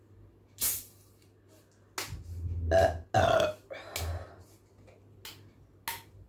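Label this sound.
burp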